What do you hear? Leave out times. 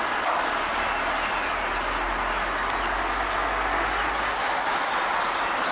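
Outdoor daytime ambience of insects: a steady high hum.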